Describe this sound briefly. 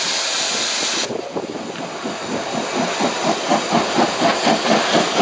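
Steady hiss of steam escaping from a standing steam locomotive.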